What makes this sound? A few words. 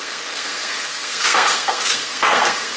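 tap water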